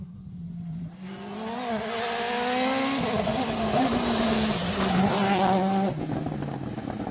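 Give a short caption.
Citroën C3 WRC rally car's turbocharged 1.6-litre four-cylinder at full throttle on a tarmac test stage. The engine note rises and drops again and again with quick gear changes as the car approaches and passes.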